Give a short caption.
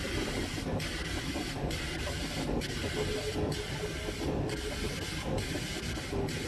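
Laser cutter cutting a row of holes in leather.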